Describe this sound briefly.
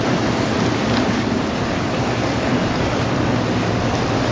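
Cabin cruiser motoring past at cruising speed: the rushing wash of its bow wave and wake over a steady low engine hum.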